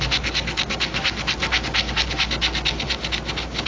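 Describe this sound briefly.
A coin scratching the silver coating off a paper scratch-off lottery ticket in quick back-and-forth strokes, in three long spells with short pauses between.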